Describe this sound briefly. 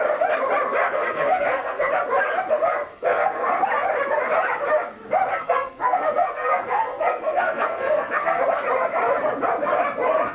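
Dogs barking.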